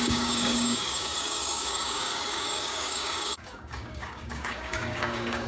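Hand-held hair dryer blowing with a steady hiss, then cutting off suddenly a little over halfway through.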